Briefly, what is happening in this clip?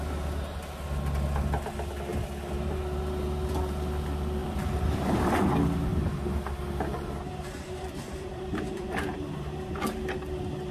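Agricultural excavator's diesel engine running steadily while it works, with a constant hum and several sharp clanks and knocks at irregular intervals.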